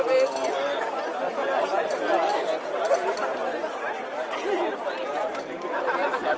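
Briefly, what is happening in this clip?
Indistinct chatter of several people talking at once.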